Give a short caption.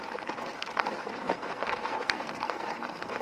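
Bicycle tyres rolling over a gravel path: a continuous crackle of small stones.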